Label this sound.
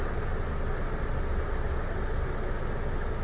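car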